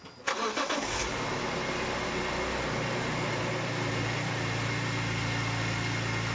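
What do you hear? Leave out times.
Irregular knocks and plastic clatter as the front under tray of a BMW E46 M3 is handled and fitted.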